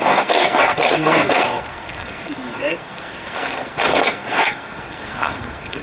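Hand saw cutting through a plastic pipe in quick back-and-forth strokes: about four strokes in the first two seconds, a pause, then a burst of three more about four seconds in.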